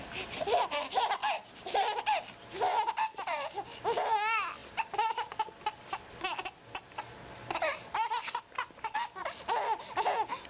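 A baby laughing hard in repeated fits of belly laughter, with a quieter spell about halfway through.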